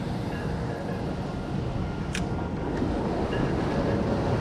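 Sea surf washing and breaking against rocks, with wind rumbling on the microphone, growing a little louder in the second half. A single sharp click about halfway through.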